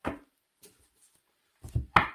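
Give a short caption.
Lenormand cards being shuffled by hand.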